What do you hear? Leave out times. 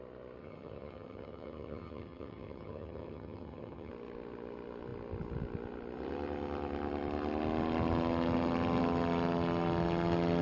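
Powered paraglider trike's engine and propeller flying past.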